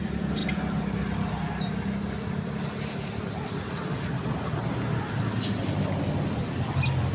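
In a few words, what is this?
monkeys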